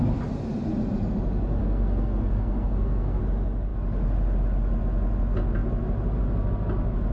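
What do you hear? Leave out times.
Caterpillar D11 bulldozer's diesel engine running under heavy load as it drags tractors and a dump truck on tow straps; the steady engine drone shifts in pitch a few times, with occasional sharp clanks.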